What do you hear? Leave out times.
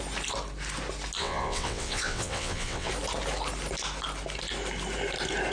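Close-miked tongue licking a glass plate covered with Frizzy Pazzy popping candy: wet lapping with many small crackling pops.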